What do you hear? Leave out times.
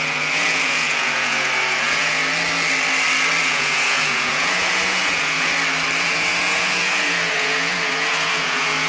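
Pulling truck's engine running hard and steady under load as it drags the weight-transfer sled down the track, its pitch wavering slightly.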